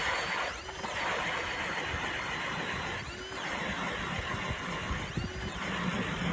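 Ice auger driven by a cordless drill boring through lake ice: a steady whir of the motor and the spiral blades cutting and shaving ice. The pitch sags and recovers briefly three times as the blades bite.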